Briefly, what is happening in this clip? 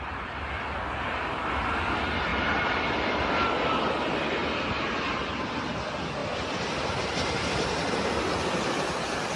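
Four-engine Airbus A380 airliner's jet engines, a steady rushing noise as it passes low on approach and lands.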